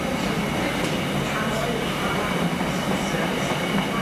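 Container freight train wagons rolling steadily past, a continuous rumble of wheels on the rails.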